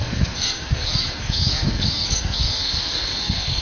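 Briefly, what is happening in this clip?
A smoke cartridge hissing steadily as it jets smoke into a ground nest of black wasps to stun them, with a high whine pulsing on and off over the hiss and low knocks of handling among branches.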